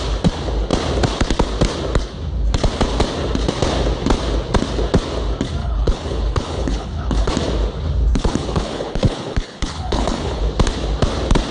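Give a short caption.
Aerial fireworks firing in a rapid, continuous barrage.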